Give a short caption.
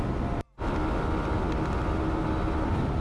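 Yamaha R15 M's 155 cc single-cylinder engine running steadily at high speed, under heavy wind rush over the microphone.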